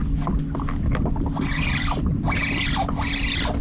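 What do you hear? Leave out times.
Fishing reel being cranked to bring in a hooked fish.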